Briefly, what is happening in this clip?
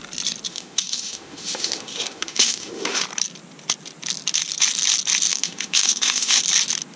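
Plastic airsoft BBs poured from a bottle into a speed loader with a rattling hiss.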